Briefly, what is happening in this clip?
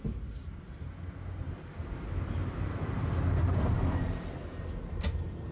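A few sharp metallic clicks and knocks as wheel bolts are fitted by hand into the hub of a Volkswagen Passat.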